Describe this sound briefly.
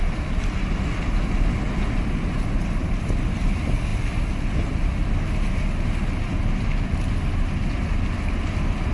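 Low, steady rumble and rushing water from a 366 m container ship passing close, growing slightly louder as the bow draws nearer, with wind buffeting the microphone.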